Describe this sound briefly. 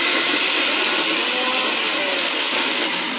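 Electric mixer grinder with a stainless-steel jar running at full speed, grinding boiled urad dal into a batter.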